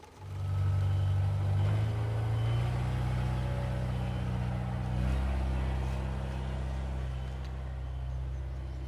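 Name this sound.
tractor engine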